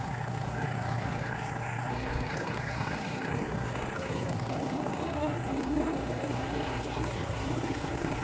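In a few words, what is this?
boat engine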